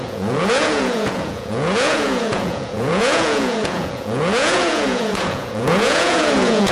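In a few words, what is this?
motorcycle engine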